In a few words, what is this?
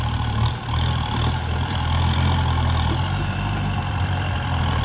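tractor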